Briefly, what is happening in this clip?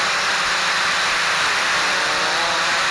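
Quadcopter's electric motors and propellers whining steadily over a constant hiss, the pitch of the whine wavering up and down as the motor speeds change.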